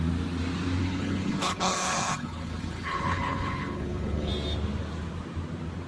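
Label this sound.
truck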